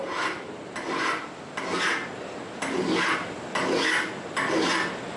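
Hand file rasping on a steel knife tang held in a vise, in about seven even strokes a little over one a second, tapering the end of the tang into a rat-tail tang.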